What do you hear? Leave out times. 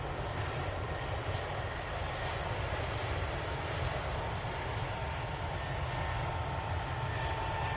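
A Boeing 777's twin turbofan engines spooling up to takeoff thrust.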